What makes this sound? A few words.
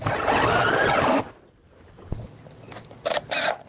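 cordless drill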